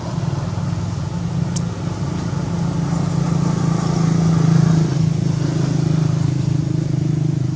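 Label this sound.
engine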